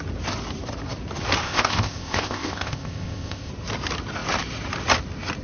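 Carded Hot Wheels blister packs, cardboard backs and plastic bubbles, rustling and scraping against each other as a hand rummages through a bin of them. The rustles come irregularly, louder about one and a half seconds in and again near the end, over a steady low rumble.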